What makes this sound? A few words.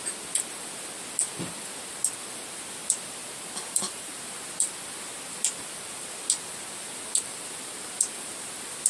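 clicking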